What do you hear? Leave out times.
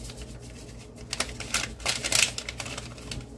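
Packet of vanilla pudding mix crinkling and rustling as it is squeezed and shaken empty over a bowl of milk.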